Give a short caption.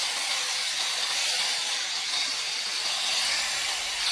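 Pressure-washer jet hissing steadily as it sprays water over car bodywork and a rubber floor mat, swelling louder a couple of times.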